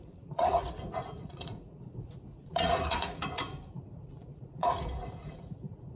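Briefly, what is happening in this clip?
A spoon scraping and clinking against a pan as toasted spices are spooned into a cloth spice bag, in short separate scrapes.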